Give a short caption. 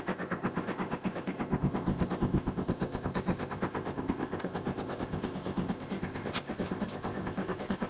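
GWR 4200 class 2-8-0 tank engine working a short goods train.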